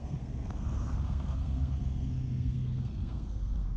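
An SUV driving slowly past on a gravel road: a steady engine hum with the noise of its tyres on the gravel. The engine tone drops away about three seconds in as the vehicle moves off.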